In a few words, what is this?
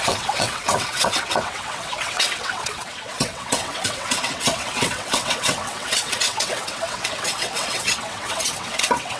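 knocking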